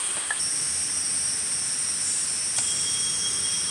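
Rainforest insects at dusk, chirring in steady high-pitched tones; a second, lower insect tone joins about half a second in, with a few faint clicks.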